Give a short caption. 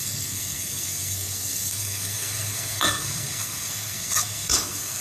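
Spice masala sizzling in a hot metal kadhai.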